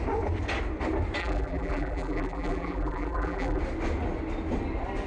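Electric commuter train moving through the station: a steady low rumble with irregular clanks and clicks of wheels over rail joints.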